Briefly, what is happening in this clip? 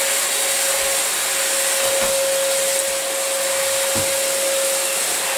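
BlitzWolf BW-AR182 cordless stick vacuum running with a steady motor whine and rushing air as its floor brush is pushed over a carpet rug. There are a few sharp clicks along the way.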